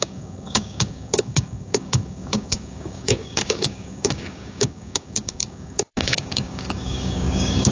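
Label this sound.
clicks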